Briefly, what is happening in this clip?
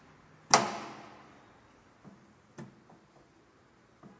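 Stainless-steel parts of a vegetable dicing machine knocking together as it is assembled by hand.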